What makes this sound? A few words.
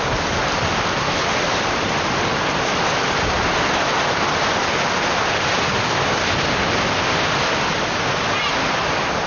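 ocean waves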